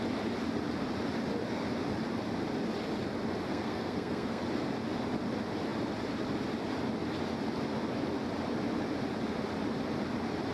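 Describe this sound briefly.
Small motorboat under way: a steady rush of engine and water noise, with wind on the microphone.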